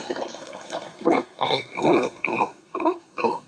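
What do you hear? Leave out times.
Copper sulfate solution poured from a small bottle into a plastic graduated cylinder.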